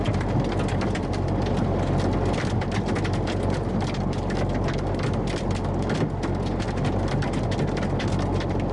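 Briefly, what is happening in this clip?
Heavy rain drumming steadily on a vehicle's roof and windshield, a dense run of countless small sharp hits.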